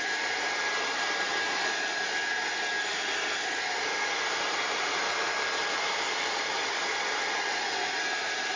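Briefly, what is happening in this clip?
Hand-held hair dryer blowing steadily, drying a wet watercolour wash on paper; a thin steady whine sits over the rush of air, its tone shifting slightly as the dryer is moved about.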